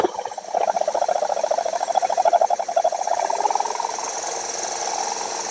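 Power drill spinning a diamond-tipped hole-saw bit against the base of a clay pot, with a fast, chattering grind as the bit works to bite into the fired clay. It settles into a steadier grind about three and a half seconds in.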